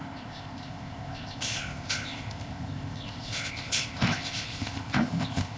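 Steady outdoor background noise with some rustling, then a few sharp knocks in the second half, from people moving about and the handheld camera being handled.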